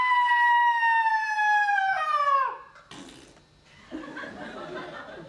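A long, high wailing cry, held for about three seconds and sliding slowly down in pitch, dropping lower just before it stops. A short hiss and a much quieter, indistinct rustling follow.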